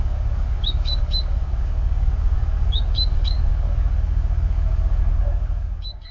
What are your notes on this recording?
This is the sound of Julia Desch's meadow in the summertime when she was still at Beech Hill Farm. This is the place where I discovered how important it is to care about wool and where it's from, and these are her sheep baa-ing along with the birds.